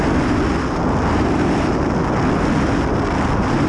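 Loud, steady rush of air buffeting a camera's microphone in skydiving freefall.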